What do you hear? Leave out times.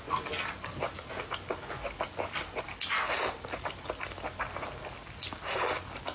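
Close-up mouth sounds of a person eating thick noodles in spicy sauce: wet chewing and smacking clicks.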